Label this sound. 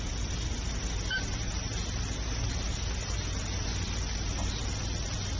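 puppy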